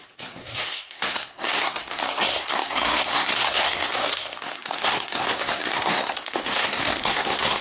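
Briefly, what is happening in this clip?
Plastic candy bags crinkling as they are handled.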